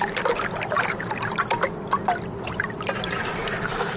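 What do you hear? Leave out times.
A metal cooking pot being scrubbed out with a handful of green plant sprigs and lake water: a scratchy rubbing and scraping against the pot, with many small clicks, and water trickling and splashing as it is tipped out.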